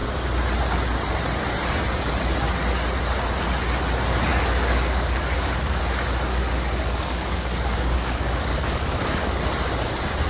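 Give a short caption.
Steady rushing noise aboard a moving excursion boat: engine and water wash along the hull, with wind buffeting the microphone as a strong, wavering low rumble.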